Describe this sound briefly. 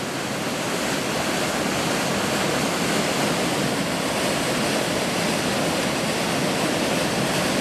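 Whitewater rushing steadily through narrow rock potholes and a channel in a river canyon: a continuous, even rush of falling and churning water.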